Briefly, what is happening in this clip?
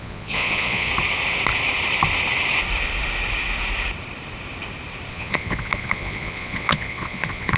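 Muffled storm noise recorded through a GoPro's sealed housing, jumping in level at each cut between clips, with low wind rumbles.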